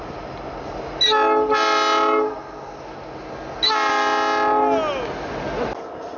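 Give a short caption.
Locomotive air horn sounding two long blasts.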